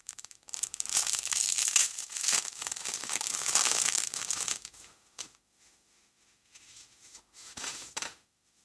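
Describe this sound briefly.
A paper baseball card pack being torn open.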